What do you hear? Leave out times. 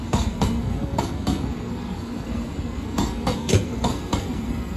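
700 series Shinkansen (Hikari Rail Star) train rolling past over the tracks, its wheels clacking irregularly over rail joints and points above a steady rumble and hum.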